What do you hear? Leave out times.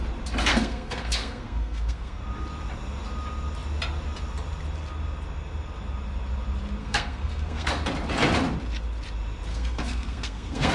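Steady low engine rumble, broken by about a dozen sudden clanks and bangs of scrap steel, several of them heavy.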